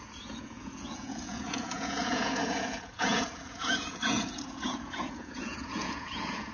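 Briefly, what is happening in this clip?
A brushless 6S RC monster truck driving on loose gravel: its motor running and its tyres scrabbling over stones.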